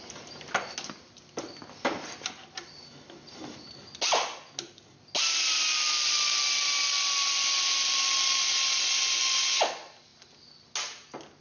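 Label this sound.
power tool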